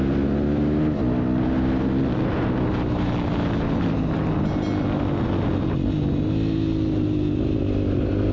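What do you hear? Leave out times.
Bored-up Honda CRF single-cylinder engine running under way.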